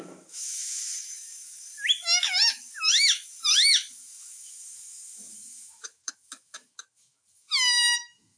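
Indian ringneck parrot giving a quick run of shrill, pitch-gliding calls about two seconds in, then a single falling call near the end. A steady hiss sits underneath for several seconds, with a few faint clicks.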